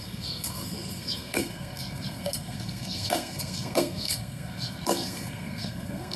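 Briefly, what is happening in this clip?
Cleaver chopping through a whole fish onto a thick wooden chopping board, cutting off the fins.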